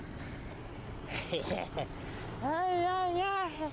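A man's voice gives a long, wavering "ooh" of excitement near the end, after a few short vocal sounds about midway. Under it runs a steady low hum from the boat's engine, with wind and water noise.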